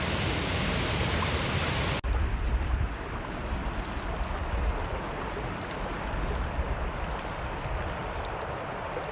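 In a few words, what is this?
flowing water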